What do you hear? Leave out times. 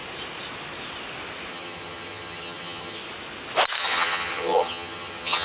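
Golf driver striking a teed-up ball.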